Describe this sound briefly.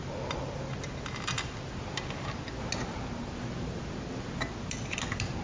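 Scattered light clicks and taps, a dozen or so at irregular intervals, from small metal carburetor parts and tools being handled and set down on a workbench.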